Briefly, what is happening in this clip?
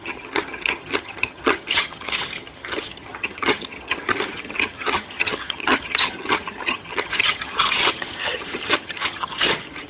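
Close-up bites and chewing of crispy fried chicken dipped in gravy: a steady run of small crunches and chewing, with three louder crunching bites spread through.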